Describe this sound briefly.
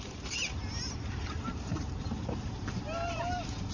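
A troop of rhesus macaques calling.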